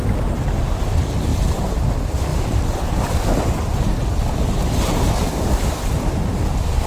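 Wind buffeting the microphone, with small waves breaking and washing over jetty rocks in a few hissing surges.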